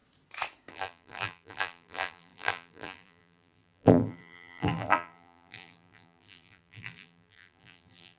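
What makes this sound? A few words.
pepper mill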